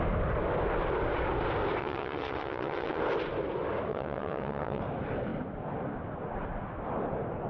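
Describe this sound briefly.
Jet noise from a formation of Northrop F-5E Tiger II fighters, each powered by twin J85 turbojets, passing overhead.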